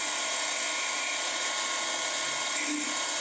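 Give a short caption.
SIEG SC4 mini metal lathe, converted to CNC, spinning a wooden workpiece while its CNC-driven tool cuts into the wood.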